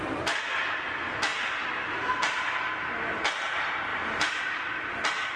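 Ice-rink ambience with a sharp clap or bang repeated about once a second, coming faster, about two a second, near the end.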